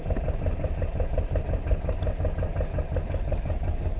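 Fishing boat's engine running steadily, a low rumble with a fast, even knocking beat.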